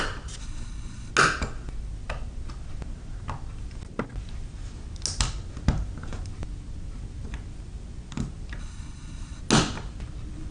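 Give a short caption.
LEGO bricks being pressed together and handled on a wooden tabletop: an irregular string of sharp plastic clicks and taps, a handful of them much louder than the rest.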